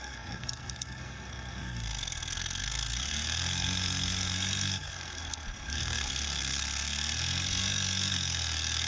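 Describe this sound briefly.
BVP (BMP-1) tracked infantry fighting vehicle's UTD-20 V6 diesel engine running and revving up and down again and again as it drives, heard from on top of the hull. Stretches of loud hiss come and go, with scattered sharp knocks.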